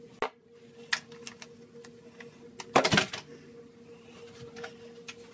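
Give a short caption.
Clicks, taps and rustling of makeup and small items being handled close to the microphone.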